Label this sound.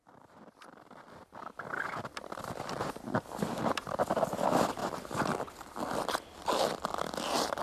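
footsteps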